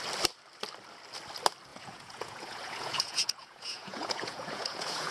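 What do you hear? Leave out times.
Small rocky creek running, a steady rush of water, with scattered clicks and footsteps along the bank.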